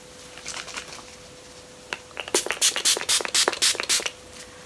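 Pump-action Vitamin E face mist bottle sprayed at the face: a quick run of about a dozen short spritzes over roughly two seconds, starting a couple of seconds in.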